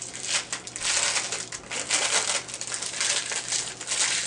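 Plastic wrapping crinkling and crackling in irregular bursts as it is handled and unwrapped by hand from a small nail drill bit holder.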